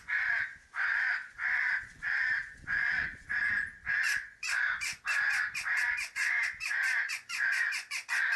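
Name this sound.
crow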